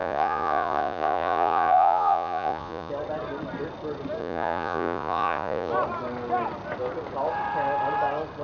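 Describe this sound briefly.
Many voices talking and calling out at once from football players and coaches on the sideline, none of it clear speech.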